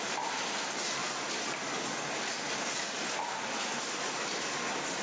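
HM-ZD6418 automatic rigid box making machine running at its box-forming station: a steady mechanical clatter of many small clicks, with a short higher tone coming back about every three seconds as the cycle repeats.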